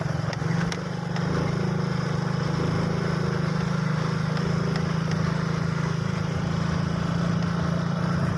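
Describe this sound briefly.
Motorcycle engine running steadily while the bike is ridden along a road, a constant low hum heard from the rider's seat, with wind and road noise over it.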